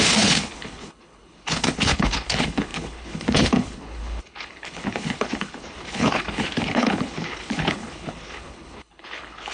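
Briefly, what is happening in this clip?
Loose candies poured into a clear plastic bin in about eight separate batches, each pour a clattering rattle of pieces landing on the plastic and on the candy already there, with short pauses between pours.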